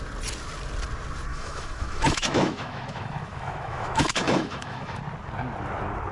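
Shotgun firing twice, about two seconds apart, each blast followed closely by a second, slightly fainter crack.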